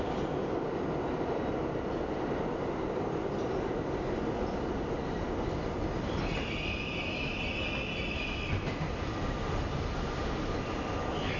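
Budd R32 New York subway car running, heard from inside the car: a steady loud rumble of wheels on rail. A high-pitched squeal comes in about six and a half seconds in for a couple of seconds, and again near the end.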